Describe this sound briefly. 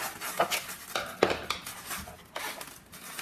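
A screwdriver and small metal parts working on a ceiling fan's housing.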